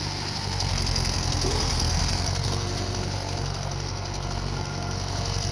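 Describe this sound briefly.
1964 David Brown tractor engine running steadily at about 1600 rpm while pulling a harrow.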